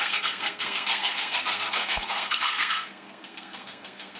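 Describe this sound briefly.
Wire whisk rubbing against a stainless steel mesh strainer in quick back-and-forth strokes, pushing pandan batter through the sieve.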